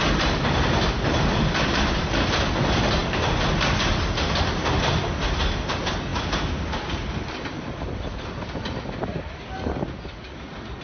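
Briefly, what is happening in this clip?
R68 subway train pulling out of an elevated station, its wheels clicking and clattering over the rail joints.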